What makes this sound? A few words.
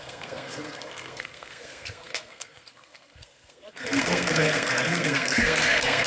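crowd murmur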